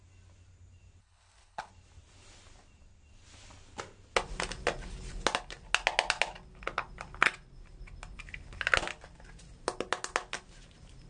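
Hands picking up and handling homemade cardboard model phones and a box speaker: a quick run of clicks, taps and crinkles starting about four seconds in.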